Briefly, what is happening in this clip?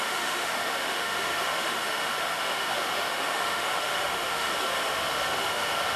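Breda R1880MP radial drill running, its motor and gearbox making a steady whir.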